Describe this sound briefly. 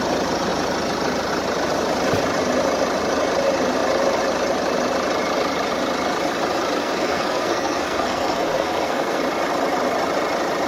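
Ford Mondeo Mk5 engine idling steadily, heard from beneath the car on a lift. It is left running for the automatic transmission fluid level check.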